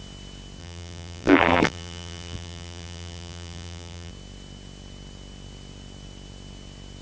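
Steady electrical hum with a thin high-pitched whine on a light aircraft's intercom and radio audio feed, and one short loud burst about one and a half seconds in.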